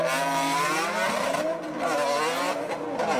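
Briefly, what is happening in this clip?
Drift cars' engines at high revs, their pitch swinging up and down with the throttle and holding steady at times, with tyre squeal.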